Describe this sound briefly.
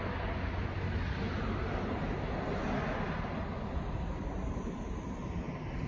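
Boeing 777-300ER jet engine noise as the airliner rolls out on the runway after touchdown.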